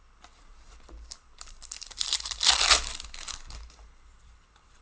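Hockey trading cards being handled: cards sliding and rubbing against each other, with a loud crinkly rasp about two to three seconds in.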